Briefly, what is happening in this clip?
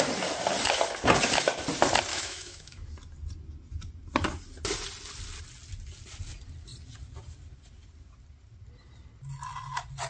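Unboxing handling noise.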